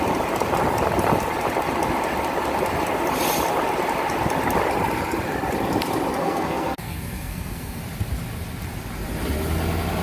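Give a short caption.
Car engine and road noise heard from inside the cabin while driving.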